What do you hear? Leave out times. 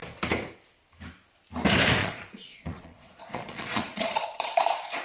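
Household objects being handled and set down on a plastic folding table: a run of short knocks and clatters.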